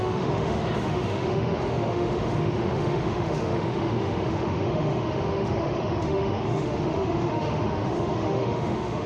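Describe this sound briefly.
Singapore MRT subway train running through an underground tunnel, heard from inside the carriage: a steady running noise, even throughout.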